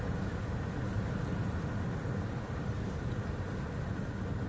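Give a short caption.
Steady low rumble of a car driving along a paved road, heard from inside the cabin: tyre and engine noise.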